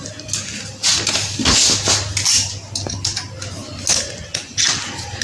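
Small plastic clicks and scraping as the hooked clips of a flat-screen TV's plastic frame are worked loose, with a louder scrape about two seconds in.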